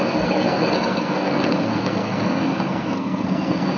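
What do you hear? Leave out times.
Metal lathe running.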